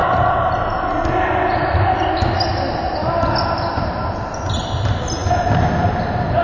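Basketball game on an indoor hardwood court: the ball bouncing and players' footsteps thudding on the floor, with players' voices echoing in the large gym.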